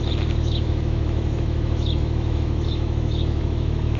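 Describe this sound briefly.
A steady low hum from an unseen idling engine, with short high bird chirps scattered across it.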